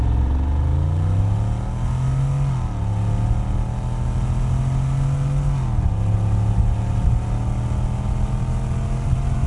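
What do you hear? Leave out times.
Chevy Silverado / GMC Sierra 1500 5.3L V8 through a CORSA 3.0-inch cat-back exhaust at Sport sound level, accelerating through the gears. The engine note climbs and drops back at each upshift. Heard first from inside the cab.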